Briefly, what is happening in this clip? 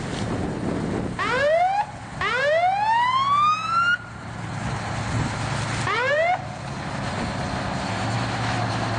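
Emergency vehicle siren sounding over a steady engine hum. First come short rising whoops.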